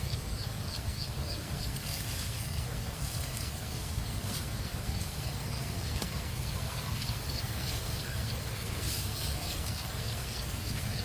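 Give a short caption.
Dry sticks and grass rustling, with a few sharp snaps and clicks as thin sticks are handled and set into the soil by hand, over a steady low rumble.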